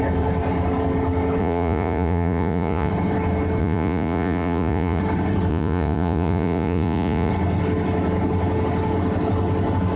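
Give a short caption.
Cessna 172's piston engine and propeller running steadily as a loud drone, heard inside the cabin.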